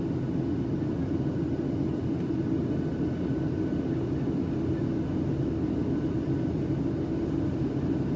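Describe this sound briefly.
Steady roar inside the cabin of a Boeing 737-800 climbing out after takeoff: its two CFM56-7B engines and the rush of air over the fuselage, a deep even rumble with a faint steady whine above it.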